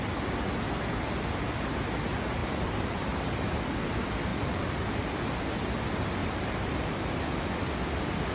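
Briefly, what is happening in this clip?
Rushing water of a large waterfall, a dense, even noise at a constant loud level. It starts and stops abruptly.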